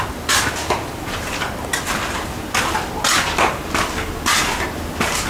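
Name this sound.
footsteps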